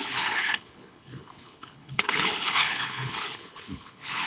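Hand-cranked ice auger boring into lake ice, turned slowly: faint crunching scrapes of the blades on the ice in three bursts about two seconds apart, with a sharp click at the start of the second.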